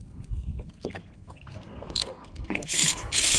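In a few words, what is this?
fishing reel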